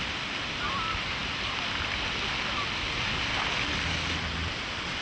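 Steady outdoor background noise, like wind on the microphone, with a few faint high chirps in the first half and a brief low hum about four seconds in.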